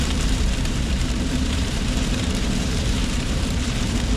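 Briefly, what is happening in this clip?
Steady car-cabin noise while driving in heavy rain: road and engine noise with rain on the car, heard from inside.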